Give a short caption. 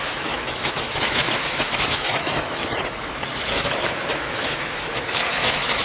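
Ice-rink hockey sounds: skate blades scraping the ice in bursts of hiss, with sticks and pucks clacking in many short sharp clicks over a steady background noise.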